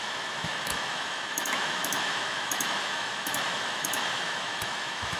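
Computer mouse clicking several times, short sharp clicks at uneven intervals, some in quick pairs, over a steady hiss.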